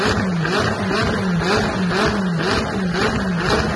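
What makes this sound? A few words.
car exhaust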